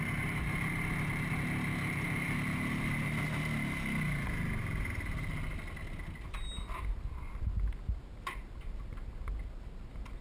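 Small motor scooter engine running with a steady high whine, its note falling and fading out about four and a half to five and a half seconds in. After that, low rumbling wind on the microphone and a few sharp clicks, the loudest about eight and a half seconds in.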